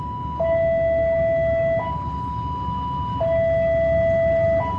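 Two-tone warning siren switching back and forth between a low note and a higher note, each held about a second and a half, the low note louder.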